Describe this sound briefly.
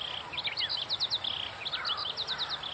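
Birds chirping in the trees.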